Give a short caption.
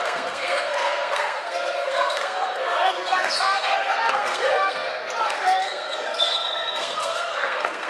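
Basketball game in a gymnasium: a crowd's voices chattering steadily while the ball bounces on the hardwood court, the hall echoing.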